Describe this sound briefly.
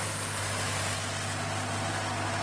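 Heavy diesel engines of a combine harvester and a grain truck running steadily, with a strong low hum, and wind on the microphone.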